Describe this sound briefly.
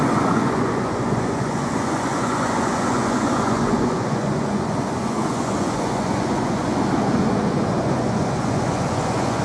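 East Midlands Trains HST (InterCity 125) with a Paxman VP185 diesel power car, running slowly past a platform.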